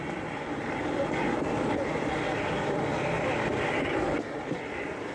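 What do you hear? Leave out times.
A motorodillo, a small motorised rail speeder, running along railway track: a steady engine drone with occasional sharp knocks from the wheels on the rails.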